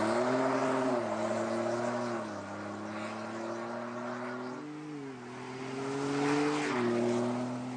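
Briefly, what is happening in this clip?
Ford F-150 EcoBoost twin-turbo V6 through a COBB cat-back exhaust (3-inch stainless piping, dual 4-inch tips) as the truck pulls away under acceleration.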